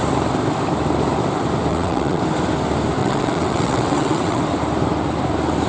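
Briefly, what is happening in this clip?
Motor of a wooden fishing boat running steadily as it pushes through breaking surf, over the wash of the waves.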